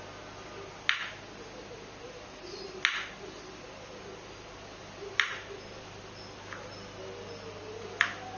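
Kitchen knife cutting vegetables on a cutting board: slow, single chopping strokes about two seconds apart, four sharp knocks and a fainter one between the last two, over a steady low hum.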